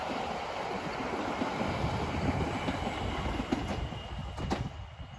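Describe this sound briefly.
Suburban electric train passing close by.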